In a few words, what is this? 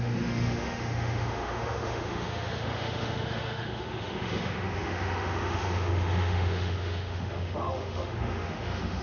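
military truck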